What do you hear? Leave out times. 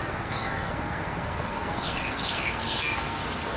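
Birds chirping now and then over a steady outdoor background hiss, with short whistled notes here and there.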